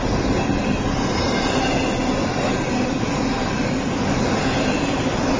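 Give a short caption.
Double-stack intermodal freight cars rolling past close by: a continuous rumble and rattle of steel wheels on rail, with short high squeals from the wheels now and then.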